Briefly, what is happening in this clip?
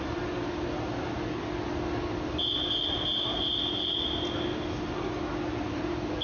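Swim-meet start sequence.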